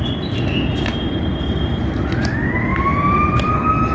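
A faint emergency siren wailing over a steady low hum: a held high tone, then about halfway through a wail that rises in pitch and levels off. A few faint clicks of paper being handled.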